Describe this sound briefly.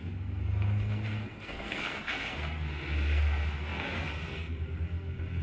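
Engine of a Yamaha Fazer 150 motorcycle running at low revs, swelling and easing off a few times, with a few short knocks.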